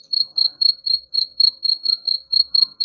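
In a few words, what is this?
cricket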